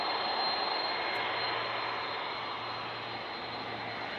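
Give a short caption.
Boeing 767 jet engines running at taxi power: a steady rushing rumble with a thin high whine.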